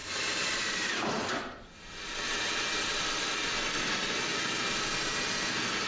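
Power drill running under load while drilling a mounting hole: a short run that stops near one and a half seconds in, then a longer steady run.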